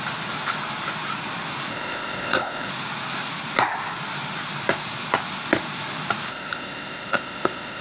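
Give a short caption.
Hatchet strikes chopping into forest soil and knocking a split wooden board into the slope to form a step: about ten sharp knocks at uneven intervals.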